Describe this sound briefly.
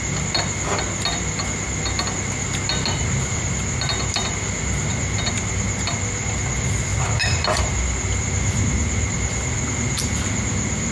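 Chopsticks clicking and clinking against a ceramic rice bowl and a glass soup bowl during a meal: scattered light taps.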